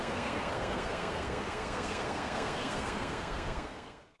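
Steady outdoor riverside background noise, an even hiss. It fades out about three and a half seconds in, then starts again abruptly at a similar level.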